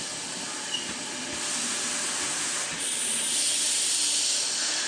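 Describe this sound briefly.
CP class 5600 electric locomotive and its train of Sorefame stainless-steel carriages running slowly past as they pull into the station.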